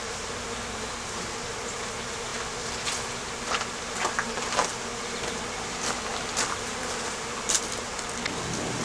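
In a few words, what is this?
honeybees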